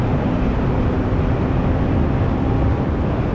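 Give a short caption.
Bajaj Pulsar NS200's single-cylinder engine pulling under way, with wind rushing over the microphone.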